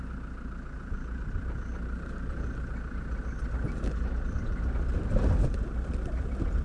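Open safari vehicle driving slowly through tall grass, its engine running with a steady low rumble. The sound briefly gets louder about five seconds in.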